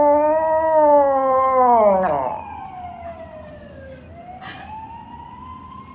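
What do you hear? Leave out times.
A small poodle howling in long, drawn-out notes.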